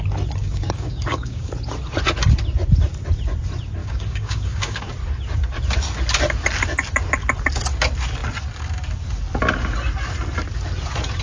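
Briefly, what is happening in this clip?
A husky eating and licking a ceramic plate on a bamboo deck: small wet clicks and licks.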